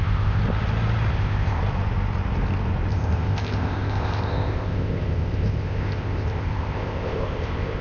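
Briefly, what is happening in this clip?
Road traffic on a city street heard from a moving bicycle: a steady rumble of wind and road vibration on the bike-mounted camera's microphone.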